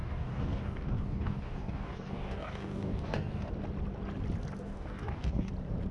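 Wind rumbling on the camera microphone, with water lapping and the splash of canoe paddle strokes.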